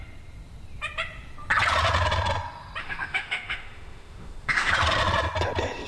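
Osceola wild turkeys gobbling: two long, loud gobbles about three seconds apart, with shorter, fainter calls around them.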